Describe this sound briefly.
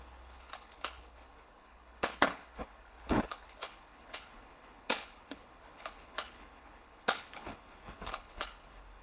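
Nerf Elite 2.0 Commander RD-6 foam-dart blaster being test-fired.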